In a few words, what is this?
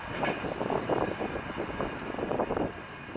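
passenger train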